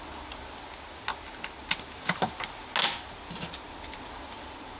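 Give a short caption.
Small, irregular clicks and taps of metal tweezers against the rails and plastic sleepers of a model railway turnout kit.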